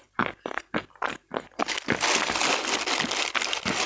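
Close-miked crunching of something hard and brittle being bitten and chewed: separate crunches, several a second, for about two seconds, then a denser run of crackling chews.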